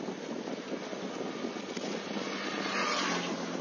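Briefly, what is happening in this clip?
Steady wind rush over the microphone of a moving rider.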